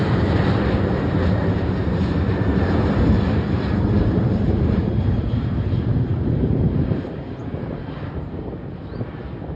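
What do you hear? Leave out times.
Twin-engine jet airliner passing low overhead with a deep, steady engine roar.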